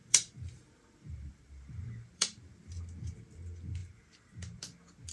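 Sharp snapping clicks of a Victorinox Explorer Swiss Army knife being handled, its tools snapping open and shut: two loud snaps about two seconds apart, then a run of lighter ticks, over soft handling bumps.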